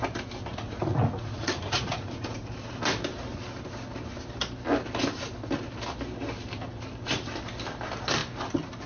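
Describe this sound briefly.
Cardboard shipping box being opened by hand: scattered taps, scrapes and rustles of the flaps and packing.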